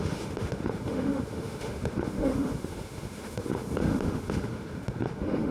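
Ground fireworks fountain burning, its exploding fish stars giving about a dozen sharp pops at uneven intervals over a steady rushing noise.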